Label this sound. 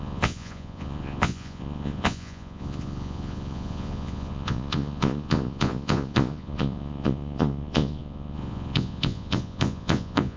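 hammer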